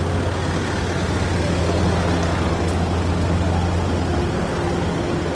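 Car engine idling, a steady low hum, under outdoor background noise.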